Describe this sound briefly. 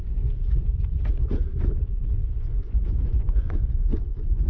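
Loud, steady rumble of travel along a gravel dirt track, with wind buffeting the microphone.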